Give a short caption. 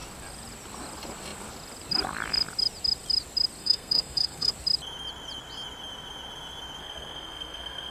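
Frogs calling.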